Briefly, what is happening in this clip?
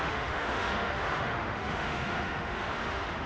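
Steady background noise of an indoor ice rink during a hockey game: an even hiss and low rumble with no distinct puck or stick hits.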